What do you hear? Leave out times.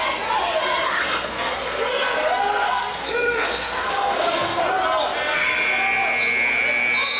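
Live basketball game sound in a gymnasium: the ball bouncing, sneakers squeaking on the hardwood floor, and players' and spectators' voices.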